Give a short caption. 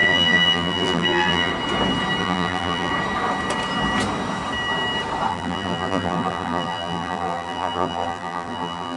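Volk's Electric Railway car running along its track: a steady rumble of steel wheels on the rails.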